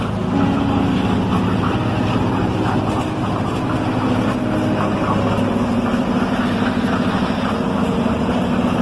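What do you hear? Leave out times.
Kirloskar air-cooled diesel engine on a concrete mixer machine with lift, running steadily under power.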